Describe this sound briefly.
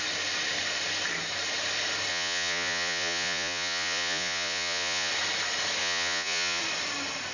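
Handheld electric mixer running steadily, its twin beaters whipping a half-frozen milk ice cream base with fresh cream in a glass bowl.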